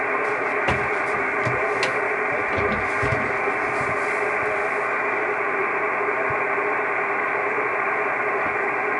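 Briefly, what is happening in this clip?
Steady band noise from a Kenwood TS-680S transceiver receiving 6-metre upper sideband at 50.148 MHz: an even hiss with the treble cut off, and no station answering the CQ call.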